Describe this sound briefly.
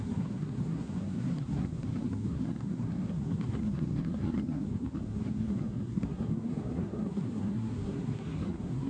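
Steady jet engine noise from an F-15 Eagle fighter's twin turbofans on landing approach, mixed with wind noise on the microphone.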